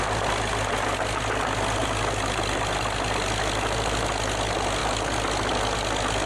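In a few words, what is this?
crawler tractor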